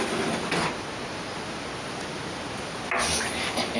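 Kitchen things clinking and knocking as they are rummaged out of a lower kitchen cabinet: one short clatter under a second in, then a run of sharp knocks and clinks from about three seconds in.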